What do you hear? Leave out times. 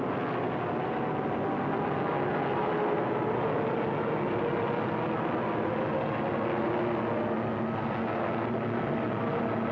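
Propeller aircraft engine drone, loud and steady with its pitch slowly shifting.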